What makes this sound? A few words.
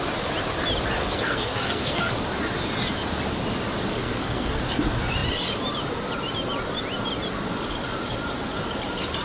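birds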